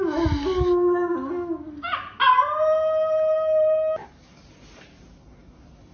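A person howls a long, falling howl, and a puppy then copies with its own high, steady howl lasting about two seconds. Both stop about four seconds in.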